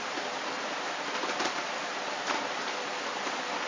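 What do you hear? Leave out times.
Heavy rain falling steadily.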